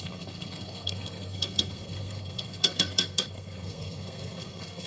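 A metal spoon stirring chicken pieces in yogurt gravy in an aluminium pot while the korma fries, with a few sharp clicks of the spoon against the pot about three seconds in. A steady low hum runs underneath.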